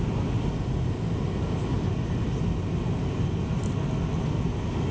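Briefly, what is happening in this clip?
Steady roar of jet engines and airflow heard inside an airliner's cabin on the approach to landing, heaviest in the low end, with a faint steady whine above it.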